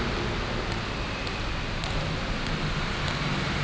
Ln., Jieshou Rd., Taoyuan Dist. - Under the fast road
Under the fast road, Cicadas, Basketball court, skateboard, Dog sounds, Traffic sound